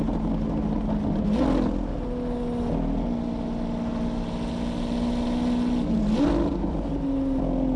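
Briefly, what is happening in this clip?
Lamborghini Aventador SVJ's V12 through a Novitec exhaust, heard from inside the cabin while driving in town.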